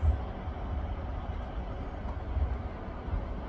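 Dull low thumps of a child's fists pounding a woman's back as a massage, irregular, over a steady low rumble.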